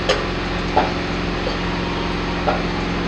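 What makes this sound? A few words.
spoon on pot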